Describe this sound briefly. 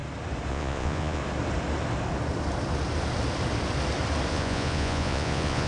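Creek water rushing over small rock-ledge cascades, a steady splashing rush.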